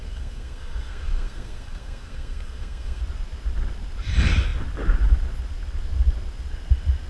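Low wind rumble on the microphone, with gloved hands handling the ice-fishing rod and the catch sack; a short rustling scrape about four seconds in.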